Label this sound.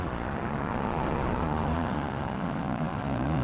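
bus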